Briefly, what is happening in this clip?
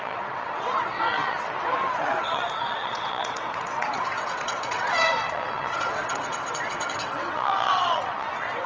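Scattered shouts and calls from football players and coaches on the sideline during a play.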